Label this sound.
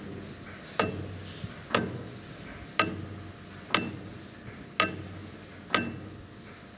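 clock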